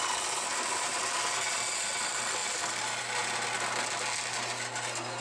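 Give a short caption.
Small vertical bandsaw with a 1/2-inch blade cutting a curve through a metal plate.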